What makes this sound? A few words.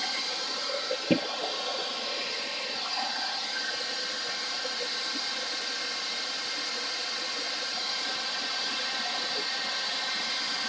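hairdryer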